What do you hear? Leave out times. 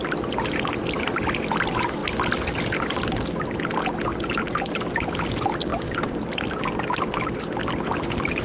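Water trickling and pouring steadily in a birdbath fountain, dotted with many small sharp splashes as a chickadee bathes in the bowl.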